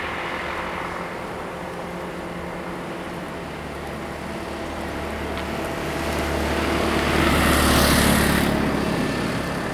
Jimowzod, Koto island - On the road
On the coast, Traffic Sound, Sound of the waves
Zoom H2n MS +XY
Lanyu Township, Taitung County, Taiwan